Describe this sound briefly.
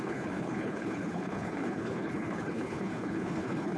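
Steady car cabin noise while driving: engine and tyre noise on a slushy, snow-covered road, heard from inside the car.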